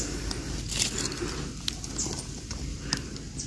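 Scattered faint clicks and light knocks of small split sticks at a just-lit kindling fire, over a steady low background rumble.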